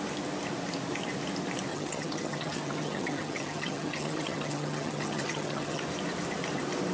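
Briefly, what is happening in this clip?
A cat lapping water from a tap's spout: faint, irregular wet clicks and drips.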